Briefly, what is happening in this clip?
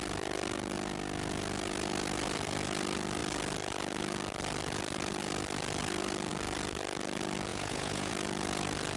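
A steady machine-like drone: several constant hum tones under a loud, even hiss, unchanging in level and pitch throughout.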